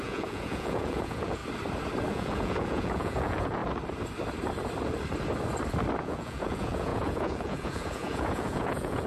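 Strong wind buffeting the microphone, covering a freight train of autorack cars rolling past.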